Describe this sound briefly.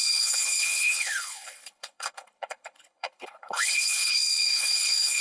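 A handheld wood router run in five bursts on a pine board: each time its motor spins up to a steady high whine and winds down again.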